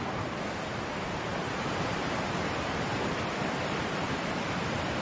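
Steady rushing of a shallow, rocky river running white over boulders and rapids.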